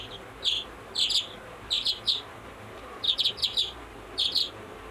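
Newly hatched Kadaknath (black chicken) chicks peeping: short, high chirps in little clusters of two to four, coming every half second to a second.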